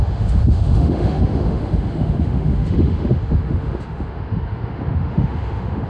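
Wind buffeting the microphone outdoors: an uneven low rumble that rises and falls throughout.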